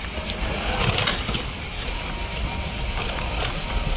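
Insects buzzing steadily in a high, slightly pulsing drone. There is a single sharp click about a second in.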